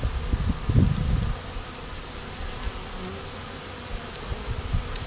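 Honey bees buzzing around an open hive, with a frame of bees lifted out. Low, irregular rumbles on the microphone die away about one and a half seconds in, leaving the steady buzz.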